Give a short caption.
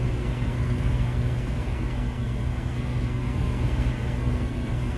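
Volkswagen Eurovan cruising at steady highway speed, heard from inside the cabin: a constant engine drone with steady tyre and road rumble, no change in speed.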